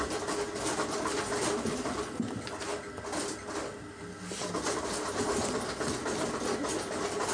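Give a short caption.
Hands rummaging through a leather tote bag: irregular rustling, creaking and small knocks as the items inside are shifted about. A faint steady hum runs underneath.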